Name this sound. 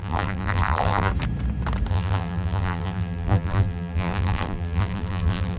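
plastic wrap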